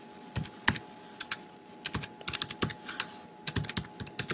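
Typing on a computer keyboard: irregular keystrokes, a few scattered ones at first, then a quicker run from about two seconds in.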